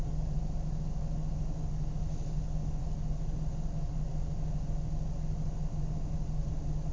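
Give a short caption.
Car engine idling with a steady low hum.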